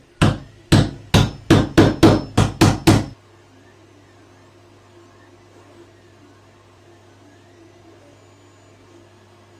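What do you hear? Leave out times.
A hammer tapping small magnets into holes in a polycarbonate dust-shoe plate: a few single knocks.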